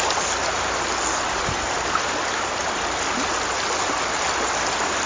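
Stream water running steadily over a trout run, with a steady high-pitched insect trill over it.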